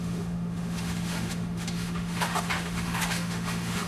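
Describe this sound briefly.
Plastic bubble wrap rustling and crinkling in intermittent bursts as it is lifted and rolled by hand, over a steady low hum.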